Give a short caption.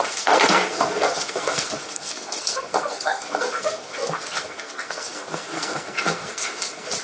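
Several young puppies whimpering and squeaking in short, high whines, worked up while waiting to be fed. Scattered light clicks and a few louder sharp knocks come in between.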